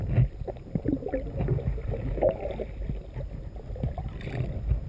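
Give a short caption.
Muffled sloshing and gurgling of water picked up by a camera held just under the surface, with a steady low rumble.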